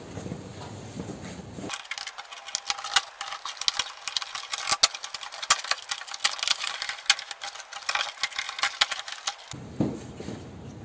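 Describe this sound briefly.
Plastic door trim panel of a Peugeot 407 being handled and lifted off the door, giving scattered light clicks and plastic clatter.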